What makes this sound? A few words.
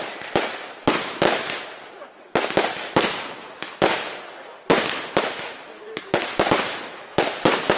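fireworks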